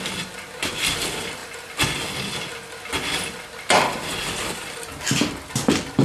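Metal poker raking hot coals in a wood stove's firebox, scraping and clinking against the stove's metal. A string of knocks and clunks follows as split firewood is loaded onto the coals, the loudest a little past halfway and several more close together near the end.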